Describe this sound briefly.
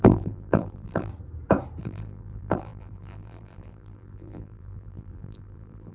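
Knife chopping food on a wooden cutting board.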